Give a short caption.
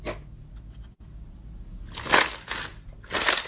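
Hands squeezing and pressing gold glitter slime.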